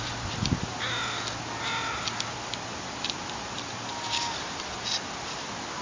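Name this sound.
bird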